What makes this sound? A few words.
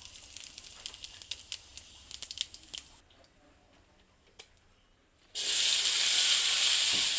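frying food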